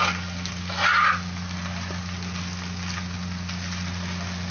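Steel spatula scraping and tossing diced boiled potatoes across a hot iron tawa, two loud strokes in the first second and a half, over the steady faint sizzle of the potatoes frying in oil.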